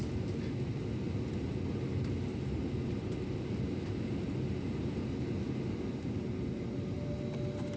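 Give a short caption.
Jet airliner cabin noise while taxiing: a steady low rumble from the engines and the rolling aircraft, with a faint steady hum running through it.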